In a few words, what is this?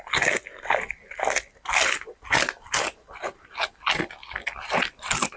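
dog chewing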